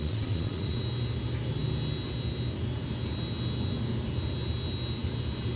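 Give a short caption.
A steady low background hum with a thin, high-pitched whine running through it, unchanging throughout.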